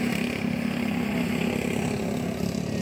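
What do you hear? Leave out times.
Racing riding lawn mower engine running at a steady, unchanging pitch as the mower laps the dirt track.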